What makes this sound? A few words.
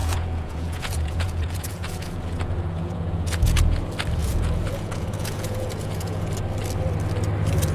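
ambient rumble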